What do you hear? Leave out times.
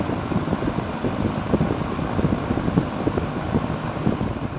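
1980s K-mart box fan running on high speed, its big steel blades pushing a steady rush of air that buffets the microphone.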